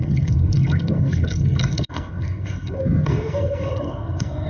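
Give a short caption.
Water sloshing and dripping as hands wash chopped vegetables in a steel bowl.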